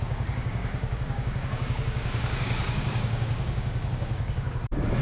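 Bajaj Dominar 400's single-cylinder engine running steadily under way, a rapid even pulse of firing strokes. Near the end the sound cuts off abruptly.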